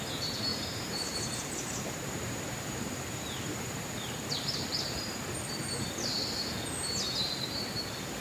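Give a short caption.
Forest ambience: birds chirping and trilling on and off, a steady high-pitched insect drone throughout, and a steady low rush that fits the stream beside the garden.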